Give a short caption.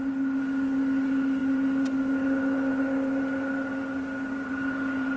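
Boeing 777-200's twin jet engines whining steadily at low taxi power as the airliner rolls slowly along the runway.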